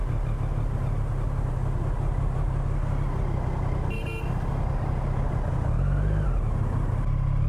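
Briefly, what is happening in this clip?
Superbike engine running under way, a steady hum.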